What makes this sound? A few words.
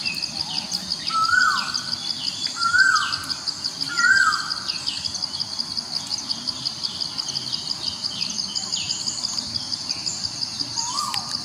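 bird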